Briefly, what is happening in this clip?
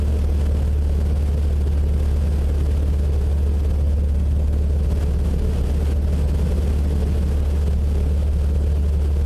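Light high-wing airplane's piston engine and propeller droning steadily during climb-out after takeoff. It is heard from outside the fuselage beneath the wing, with rushing airflow over the microphone.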